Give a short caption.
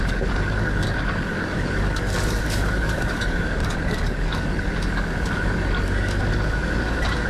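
Land Rover Defender 90's Td5 five-cylinder turbodiesel running steadily at low revs as the vehicle crawls over a rocky track, with a steady high whine on top and scattered clicks and knocks from stones and the body.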